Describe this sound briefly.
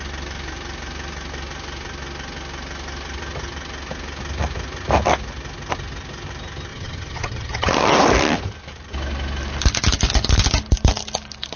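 A car tyre rolling over and crushing things in a series of loud crunches and cracks, starting with dry pasta crunching under the tread.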